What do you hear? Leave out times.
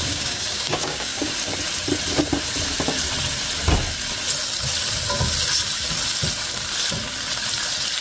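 Sliced bell peppers sizzling steadily in hot oil in a ceramic-coated pan.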